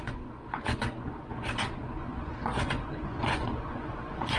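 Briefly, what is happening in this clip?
Chef's knife rough-chopping vegetables on a plastic cutting board.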